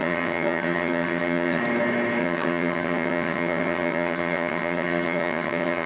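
Steady hum of running equipment fans, holding several steady tones, with one sharp click about two and a half seconds in.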